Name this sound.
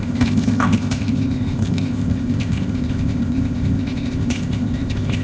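cat collar tags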